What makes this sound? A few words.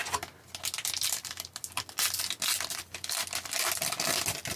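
card pack wrapper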